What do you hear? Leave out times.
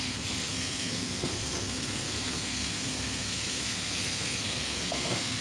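Seasoned chicken pieces sizzling steadily in olive oil in a hot frying pan as pieces are laid in, with a few faint clicks of handling.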